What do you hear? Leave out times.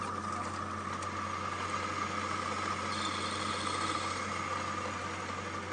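Metal lathe running steadily while a tool bit turns a small metal part, a constant motor hum under a steady whine.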